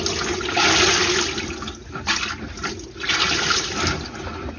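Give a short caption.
Rinse water running and splashing out of a slotted plastic basket of wet raw wool fleece as it is lifted out of a bucket and the wool is pressed down by hand. The draining comes in several uneven surges.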